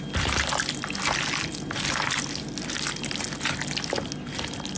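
A hand squishing and rubbing raw, seasoned chicken pieces in a bowl to marinate them: repeated wet squelches, with a short low thump about half a second in.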